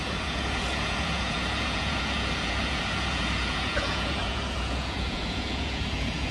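Sangi Railway Hokusei Line narrow-gauge electric train running, a steady low rumble under an even hiss.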